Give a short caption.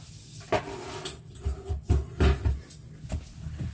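Rummaging for a screwdriver bit: a string of clicks and knocks of hard objects being picked up and put down.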